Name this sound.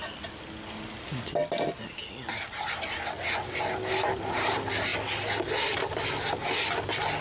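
spoon and mug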